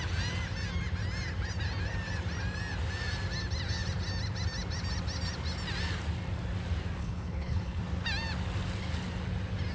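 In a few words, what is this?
gull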